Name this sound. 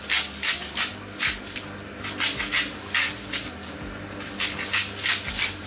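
spice grinder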